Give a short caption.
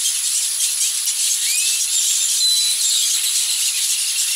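Ambience of a cattle egret rookery.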